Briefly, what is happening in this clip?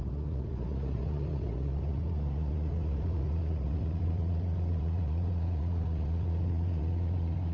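A 1946 Cessna 140's four-cylinder engine and propeller running steadily at low taxi power, heard from inside the cockpit as a loud, even drone.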